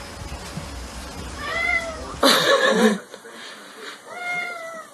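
A domestic cat meowing: two drawn-out meows, each rising then falling in pitch, about two and a half seconds apart. A sudden loud burst of sound comes between them and is the loudest thing heard.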